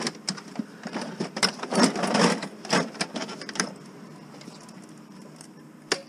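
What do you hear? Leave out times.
A large plastic printer being handled.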